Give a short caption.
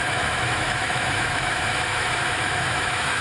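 Loud, steady rush of freefall wind over a helmet-mounted camera.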